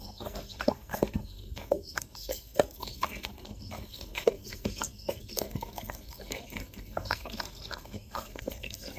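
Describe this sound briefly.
Dog chewing and biting food: a run of irregular wet mouth smacks and teeth clicks, a few of them much louder than the rest.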